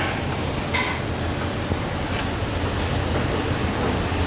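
Browned butter and lemon juice sizzling steadily in a hot sauté pan around a trout fillet, over a steady low hum.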